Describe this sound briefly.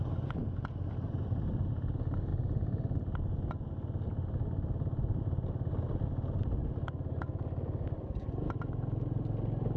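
Motorcycle engine running steadily while riding at road speed, with road and rushing-air noise.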